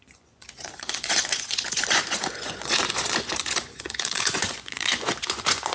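Foil wrapper of a Panini Prizm football card pack crinkling and tearing as it is ripped open by hand, starting about a second in and continuing as a dense run of crackles.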